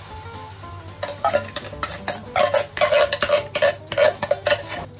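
A spoon scraping and knocking rapidly against the inside of a metal food tin, emptying out the last of the chopped tomatoes. The sound starts about a second in and stops shortly before the end.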